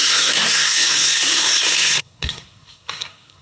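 Water running hard from a single-lever bathroom mixer tap into a sink, stopping abruptly about two seconds in. Then a sharp thump and a couple of fainter knocks.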